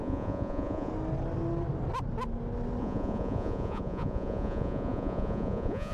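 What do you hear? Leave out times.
BMW 135i's turbocharged straight-six, stage 2 remapped with an aftermarket exhaust running with its valves open, pulling hard at full throttle from a launch.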